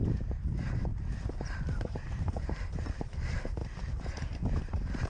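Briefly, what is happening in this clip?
A pony galloping over turf, its hoofbeats under heavy wind rumble on a helmet-mounted microphone.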